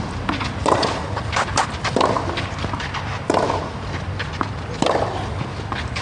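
Tennis rally on a clay court: sharp racket-on-ball strikes alternating between the two players about every one and a half seconds, with fainter ticks between them, over a low steady hum.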